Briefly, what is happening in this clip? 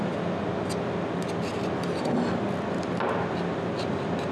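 A small brush dabbing and rubbing cold bluing onto the steel of a pair of tongue-and-groove pliers, faint and scratchy over a steady low room hum.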